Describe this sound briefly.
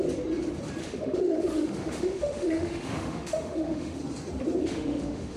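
Several domestic pigeons cooing, one low coo following another without a break.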